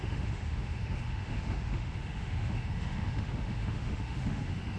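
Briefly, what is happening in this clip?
Steady low rumble of a vehicle's running and road noise, unchanging in level.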